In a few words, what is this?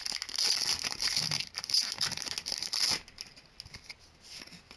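booster pack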